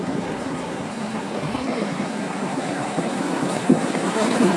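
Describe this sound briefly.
Rushing whitewater of a creek rapid.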